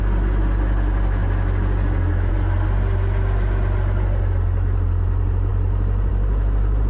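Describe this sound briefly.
Light helicopter's engine and main rotor heard from inside the cockpit, a loud steady drone.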